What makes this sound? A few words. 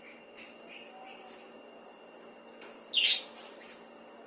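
waterhen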